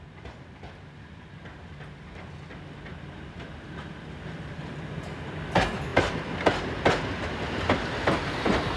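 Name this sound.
steam locomotive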